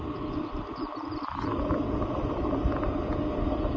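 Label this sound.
jet engine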